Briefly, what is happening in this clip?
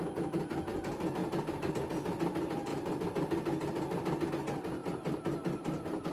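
CNY E900 computerised embroidery machine stitching a design: a rapid, even mechanical clatter of the needle at work, running steadily without a pause.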